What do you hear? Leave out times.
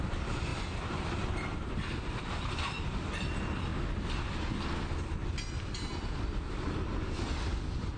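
Freight train of tank cars and covered hoppers rolling past, steel wheels clicking over the rail joints.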